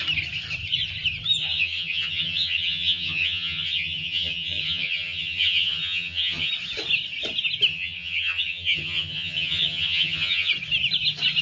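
A large flock of young chicks peeping together: a dense, continuous chorus of many high, short cheeps overlapping.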